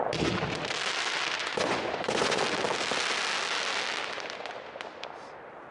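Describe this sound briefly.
Aerial firework shells bursting.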